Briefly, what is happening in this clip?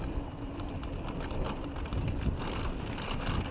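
Wind roaring over an action camera's microphone on a fast mountain-bike descent, with the bike clattering and knocking over rough dirt trail throughout.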